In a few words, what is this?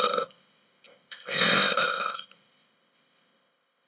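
burp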